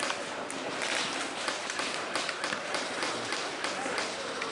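Airsoft guns firing: irregular sharp snaps, a few a second, more of them from about half a second in.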